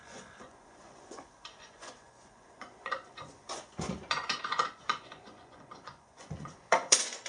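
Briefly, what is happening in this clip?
Irregular metallic clinks and clatter of steel nuts being worked off the studs of a rusty iron steam engine main bearing block, by hand and with a spanner, and set down on the metal.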